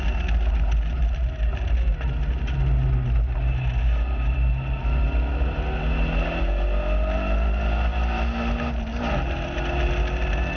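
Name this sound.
car engine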